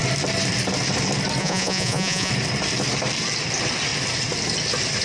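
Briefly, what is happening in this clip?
Tap water running into a stainless steel sink and splashing over gloved hands as they rinse ink-soaked printer parts, with scattered small clicks and knocks.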